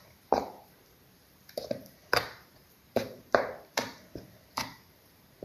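A spoon stirring thick, wet batter in a bowl: irregular clacks and knocks of the spoon against the bowl with wet squelches, about a dozen strokes, as sugar is mixed into the banana and flour batter.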